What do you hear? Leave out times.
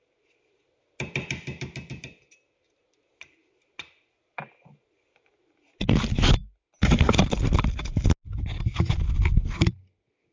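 Bursts of rapid, evenly repeated metal-on-metal impacts from a tool working on wheel studs and the brake disc. There are about eight bursts.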